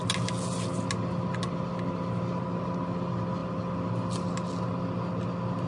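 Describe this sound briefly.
Light clicks and taps of small phone parts being handled: the logic board and flex cables of opened Huawei Mate 30 Pro phones.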